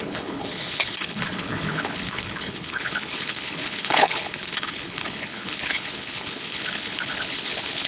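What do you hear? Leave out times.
Dosa batter sizzling and crackling as it fries in a greased pan over a low flame.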